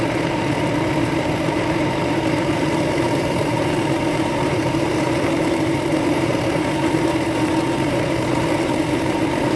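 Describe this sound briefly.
Bench drill press running steadily, with a small sanding drum spinning in its chuck and a wood-and-brass ring blank held against it to sand out the centre hole. The motor gives an even hum with no break or change.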